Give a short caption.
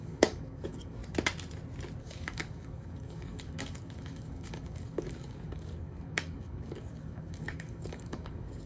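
Fingers crushing and crumbling dyed, dried chalk blocks, with about eight sharp snaps as pieces break, scattered over a faint steady crumbling.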